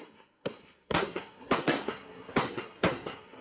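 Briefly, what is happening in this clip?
A 100-shot, 30 mm Klasek 'Fireworks show 100' firework cake firing shot after shot.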